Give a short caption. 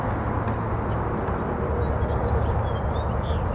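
Steady outdoor rumble and hiss.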